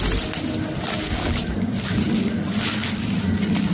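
Footsteps crunching and rustling through dry grass, about two light steps a second.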